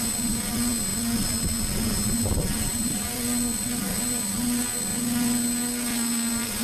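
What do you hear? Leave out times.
Hexacopter drone's electric motors and propellers running in flight, heard from the camera on board: a steady whirring hum that wavers slightly in pitch, with a constant high whine above it.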